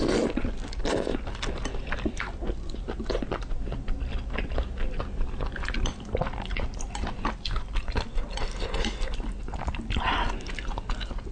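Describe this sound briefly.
Close-miked eating of luosifen rice-noodle soup: slurping up noodles and chewing with wet mouth sounds and crunchy bites, in a steady run of clicks and short slurps.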